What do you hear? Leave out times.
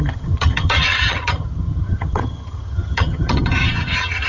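Wind buffeting the microphone of a camera riding inside a dangling payload capsule, with two longer bursts of rustling and scraping as the capsule turns and its lining rubs against the camera, and a few sharp clicks.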